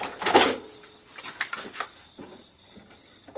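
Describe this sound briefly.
Tasmanian oak workpieces being handled on a workbench: scattered knocks and scrapes of wood on wood, with a few louder clattering bursts as pieces are picked up and set down.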